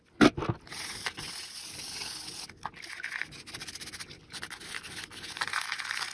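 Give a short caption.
Toothbrush scrubbing the plastic shell parts of a SteelSeries Sensei 310 gaming mouse in a bowl of soapy water: a steady wet scrubbing and rubbing hiss, broken by irregular sharp knocks.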